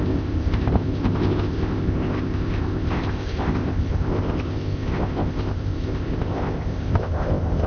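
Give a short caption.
Strong wind buffeting the microphone over the steady drone of a Mercury 9.9 four-stroke outboard, with choppy water splashing against the aluminium jon boat's hull.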